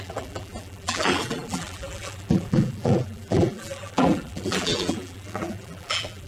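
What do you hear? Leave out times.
Pine drawer parts being handled and fitted by hand: wood knocking and clicking against wood.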